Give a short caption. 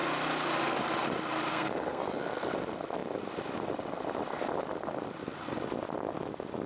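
Motor scooter ridden along a rough concrete path: wind on the microphone and jolting rattles over the engine's drone.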